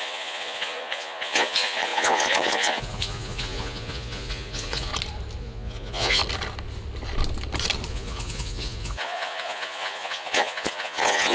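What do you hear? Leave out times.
Footsteps crunching and snapping twigs and dry brush on a forest floor, in several short bursts of crackling, with a low rumble underneath in parts.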